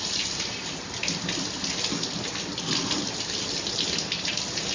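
Kitchen sink tap running, its stream splashing over a knife being rinsed under it: a steady watery hiss with small irregular splashes.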